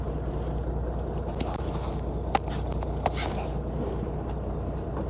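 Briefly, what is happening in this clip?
A fishing boat's engine running with a steady low drone under wind and water noise.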